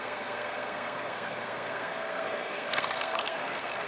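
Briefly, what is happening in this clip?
Earthquake 5-ton electric log splitter's electric motor and hydraulic pump running with a steady whine.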